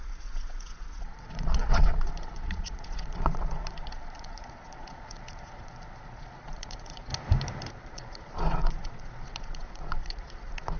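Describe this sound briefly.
Underwater sound around a diver and his speargun-mounted camera: a constant faint crackle of small clicks, with irregular heavy low thumps and swishes of water moving against the camera.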